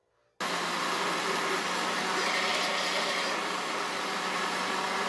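Countertop electric blender running, grinding soaked canjica corn kernels with coconut milk into a batter. It starts about half a second in, runs at a steady motor hum, and cuts off near the end.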